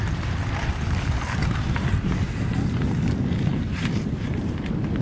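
Wind buffeting the microphone in a steady low rumble, with scattered sharp clacks and scrapes of ice-hockey sticks, pucks and skates on pond ice.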